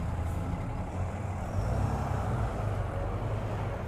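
Refrigerated box truck driving past at close range, its diesel engine running with a low rumble that swells slightly about two seconds in.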